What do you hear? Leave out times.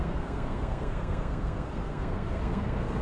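Motorcycle riding in traffic: the engine running steadily under a dense rush of wind on the microphone, with surrounding cars and scooters.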